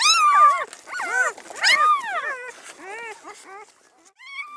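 Newborn Great Pyredane puppies crying: about half a dozen high, squeaky cries, each rising then falling in pitch, with a short lull near the end.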